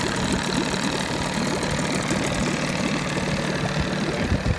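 A 1987 Johnson 9.9 hp two-cylinder two-stroke outboard running steadily at idle in a test barrel. It is idling smoothly on freshly replaced crank seals.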